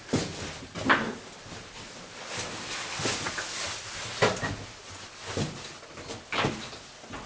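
People scrambling through a cave passage: shoes scuffing and scraping on rock, with clothing rustling. Several louder scrapes come at irregular intervals.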